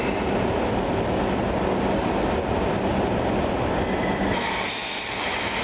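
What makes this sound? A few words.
electric locomotive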